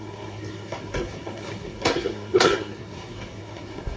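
A spatula tapping and scraping against a glass measuring cup as thick shaving cream is scraped out of it, a few light knocks, the loudest about two and a half seconds in.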